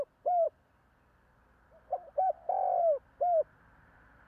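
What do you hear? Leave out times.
Spotted dove cooing from its cage, a caged decoy's call.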